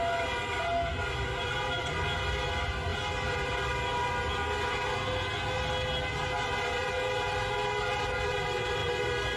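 Many vehicle horns held down at once: a continuous chorus of steady horn tones at several pitches over a low rumble.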